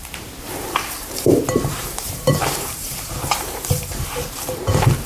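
Hands kneading shortcrust pastry dough in a glass mixing bowl: irregular soft thumps and squishes of the dough, with glass knocking and ringing briefly, the loudest knock about one and a half seconds in.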